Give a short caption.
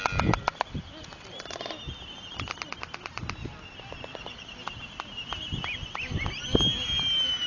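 Black-footed albatrosses in a courtship dance.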